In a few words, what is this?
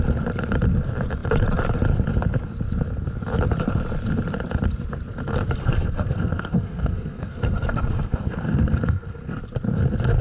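paddle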